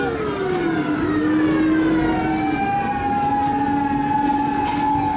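Japanese fire rescue truck's siren wailing. Its pitch falls about half a second in, climbs slowly and holds, then starts to fall again near the end, with a steady lower tone beneath.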